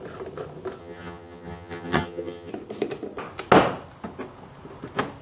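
Small plastic clicks and scraping as a screwdriver works the plastic screws out of an R50 MINI Cooper's front wheel-arch liner, with one sharper click a little under three and a half seconds in.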